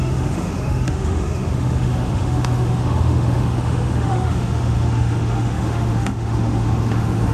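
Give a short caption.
Cabin noise of a Boeing 777-300ER jet airliner moving on the ground before takeoff: a steady low rumble from the engines and rolling gear.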